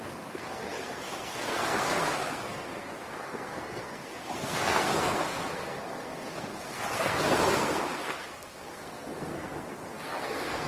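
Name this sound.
ocean waves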